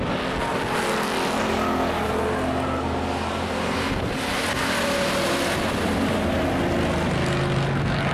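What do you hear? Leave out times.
Engines of several stock-class pickup trucks racing on an oval track, running hard under load as they pass, several engines sounding at once.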